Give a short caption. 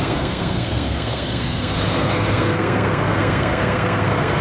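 Compressed air hissing loudly out of the steam locomotive No. 765, whose boiler is charged with air instead of steam, as the cab controls are worked.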